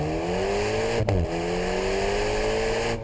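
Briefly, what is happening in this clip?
Alpine A110's 1.8-litre turbocharged four-cylinder engine, heard from inside the cabin through a QuickSilver valved sports exhaust.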